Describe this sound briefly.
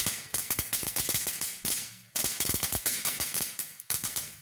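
Dominator Crazy Cracklers fireworks crackling.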